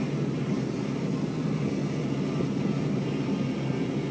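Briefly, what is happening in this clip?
Tractor engine running steadily, heard from inside the cab as an even, low drone.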